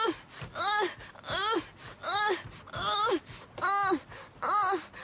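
A woman laughing hard in a steady run of short, high-pitched, wheezy bursts, about two a second, each rising and falling in pitch.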